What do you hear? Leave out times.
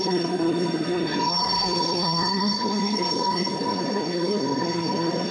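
Railroad tank cars of a Norfolk Southern oil train rolling past, wheels squealing with several steady high-pitched tones over a continuous rumble.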